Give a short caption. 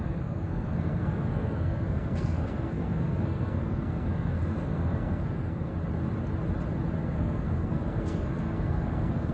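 Steady low rumble of aircraft cabin noise inside an Airbus A320 in flight.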